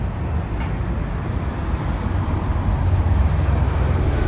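Street traffic: a steady low rumble of vehicles going by, swelling a little about three seconds in.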